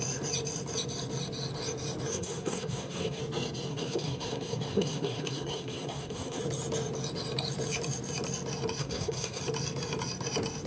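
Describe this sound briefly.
An 800-grit abrasive plate on a Work Sharp Professional Precision Adjust knife sharpener rasps without a break as it is stroked up and down along the edge bevel of a clamped knife blade. This is the 800-grit stage, which works out the striations left by 320 grit.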